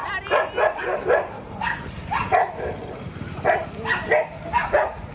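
A dog barking in a run of short, irregular barks.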